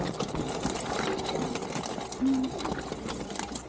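Small BMX-style bicycle rolling over a stone-paved path, with rapid mechanical clicking and rattling.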